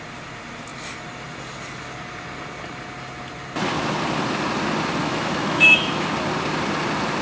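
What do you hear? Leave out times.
Bus engines and street traffic.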